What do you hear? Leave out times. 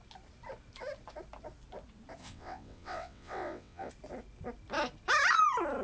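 Black Labrador puppies just under three weeks old whimpering and squeaking.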